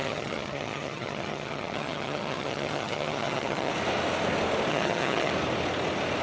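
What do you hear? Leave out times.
A column of armoured military vehicles, eight-wheeled armoured personnel carriers among them, driving past in formation: a steady, dense drone of many engines with a low hum underneath.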